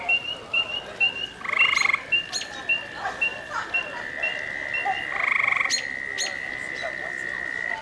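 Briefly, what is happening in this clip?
A chorus of frogs calling from a pond.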